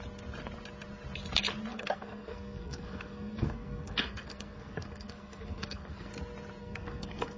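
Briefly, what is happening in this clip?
Light, scattered clicks and taps of bolts being undone and metal parts handled on a laboratory scanner's optics assembly.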